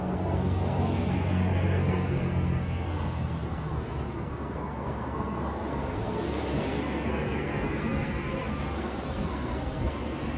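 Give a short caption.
Engine rumble from passing motor noise.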